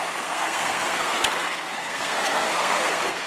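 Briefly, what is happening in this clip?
Small lake waves washing onto a sandy beach, a steady hiss of water.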